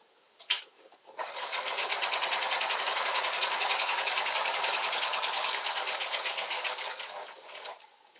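Electric sewing machine stitching a straight seam through quilted fabric and batting: a sharp click about a second in, then the machine runs steadily with rapid needle strokes for about six seconds and slows to a stop, followed by a small click.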